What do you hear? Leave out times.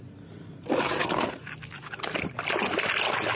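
A hand washing a small muddy toy in a tub of muddy water.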